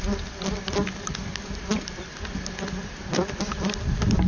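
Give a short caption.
Flies buzzing close around the microphone: a steady, wavering hum. Scattered small clicks and a low wind rumble run under it.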